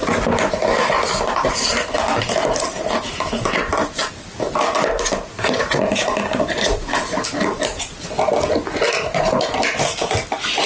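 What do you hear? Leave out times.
Long fingernails tapping and scratching on a cardboard cosmetics box, a dense run of quick light clicks with short pauses between bursts.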